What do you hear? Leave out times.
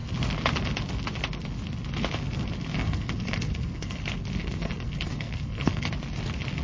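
Wood fire burning in a brazier, crackling with frequent sharp pops over a steady low rumble.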